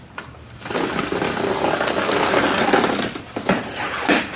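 Cardboard box being handled and slid against cardboard: about two seconds of scraping and rustling starting a second in, then a few hollow knocks, the loudest near the end.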